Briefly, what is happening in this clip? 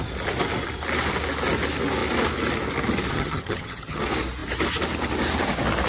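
Steel shovel scraping and turning a pile of dry cement-and-sand mix on hard ground, a continuous uneven gritty scraping.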